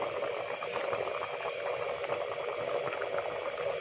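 A pot of khichdi (rice and lentils) boiling hard: a steady bubbling dense with small pops, over a faint steady hum.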